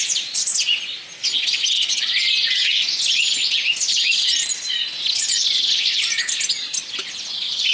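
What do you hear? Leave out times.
Many birds chirping and singing at once, a busy continuous chorus of short calls and trills.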